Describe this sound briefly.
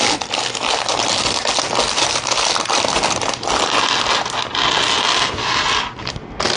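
Thin clear plastic LEGO parts bag crinkling in the hand as it is handled and emptied.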